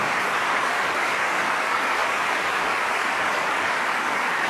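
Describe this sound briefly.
Large audience applauding: a dense, steady wash of many hands clapping at once, sustained without a break.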